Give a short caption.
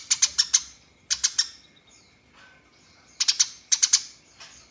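Eurasian tree sparrow chattering.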